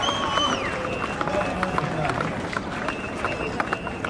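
A rally crowd outdoors with a voice over loudspeakers, deliberately distorted so the words cannot be made out. It comes through as warbling whistle-like tones in the first second and crackling clicks over the crowd noise.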